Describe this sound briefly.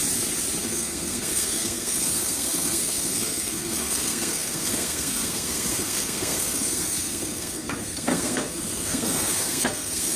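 A strong jet of water from a hose wand hissing steadily as it sprays, splashing against the milking parlour's steel stalls and floor.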